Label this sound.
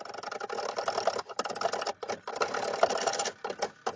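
hand plane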